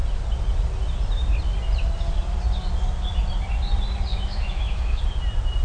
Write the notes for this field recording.
09:00 Berlin, Buch, Mittelbruch / Torfstich 1